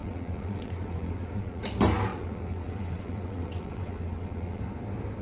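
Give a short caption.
Wire mesh skimmer scooping boiled sausage slices out of a nonstick pan and into a bowl, over a steady low hum.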